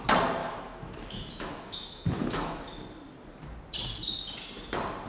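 Squash rally: sharp cracks of the ball off racket and walls, about one a second, with short high squeaks of shoes on the court floor between the shots.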